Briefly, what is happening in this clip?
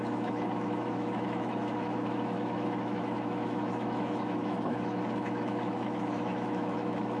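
Aquarium filter running.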